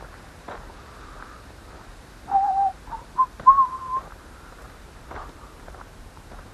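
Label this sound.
whistling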